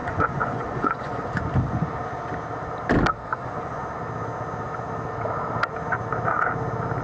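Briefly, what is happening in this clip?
Car engine idling steadily.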